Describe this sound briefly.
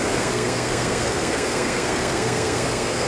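Air rushing past an RC electric glider as it glides with its motor off, with faint whistles rising and falling.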